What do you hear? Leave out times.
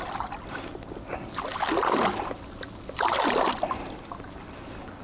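Water splashing at a landing net as a brown trout is let go into the river shallows.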